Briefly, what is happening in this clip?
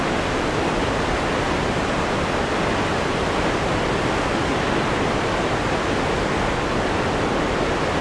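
A big waterfall rushing steadily, an even, unchanging wash of water noise that is almost white noise.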